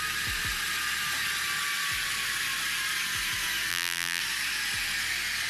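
Small combat robot spinning in place under full steering, its drive motors and gearboxes giving a steady whir with a faint whine that slowly falls in pitch as the steering rate is turned down and the spin slows.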